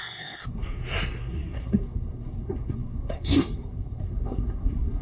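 A small dog scuffling with a stuffed toy against a fabric pet bed, with a few short, sharp sounds, the loudest about three seconds in.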